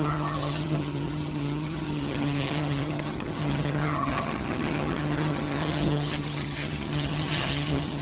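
Honeybees buzzing around their exposed comb: a steady, droning hum of many bees close to the microphone.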